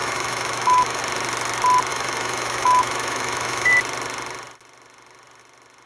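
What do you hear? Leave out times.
Film-leader countdown beeps.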